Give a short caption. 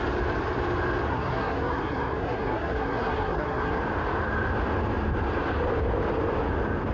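An Airbus A380-841's four Rolls-Royce Trent 970 turbofans running at high thrust on the takeoff roll: a steady jet rumble with a humming tone.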